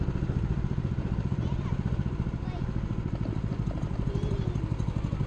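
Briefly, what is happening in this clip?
Small go-kart engine running steadily under way, a fast even pulse with a low hum. Faint voices come through now and then.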